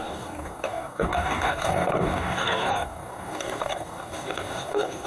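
Cardboard lid being lifted off a large model kit box, with scattered light knocks, scrapes and rustling of paper and plastic-bagged parts as the box is opened.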